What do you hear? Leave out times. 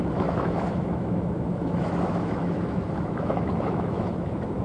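A 141 m container ship passing close under way: a steady low hum from the ship over a continuous rush of water along the hull, with wind on the microphone.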